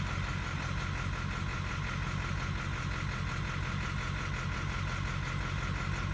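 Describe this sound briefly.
Ford 7.3L Power Stroke V8 turbo diesel idling, heard from inside the cab, with its injection control pressure swinging erratically.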